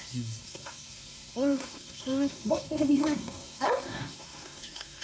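Meat sizzling on a Korean barbecue grill: a steady frying hiss, with short snatches of voice over it.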